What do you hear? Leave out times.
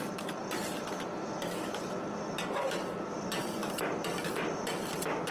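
Two metal spatulas chopping, tapping and scraping on the steel pan of a rolled-ice-cream cold plate, crushing M&M's into the half-frozen ice cream base: a fast, irregular run of clacks and scrapes.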